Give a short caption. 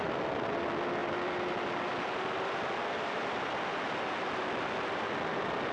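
Racing motorcycle at speed heard from its onboard camera: heavy wind rush over the microphone.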